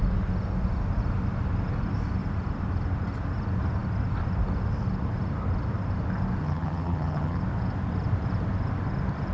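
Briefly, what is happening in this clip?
Outdoor forest ambience: a steady low rumble with a faint, even insect chirring high above it.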